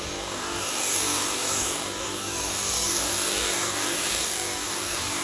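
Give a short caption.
AVA P80 electric pressure washer running with a PF22.2 snow foam lance spraying foam: a steady motor hum under the hiss of the spray.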